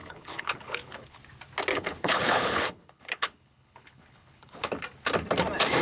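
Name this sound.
power drill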